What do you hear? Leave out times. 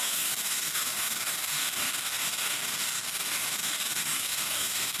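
Steady sizzling with small crackles through it, food frying in a pan.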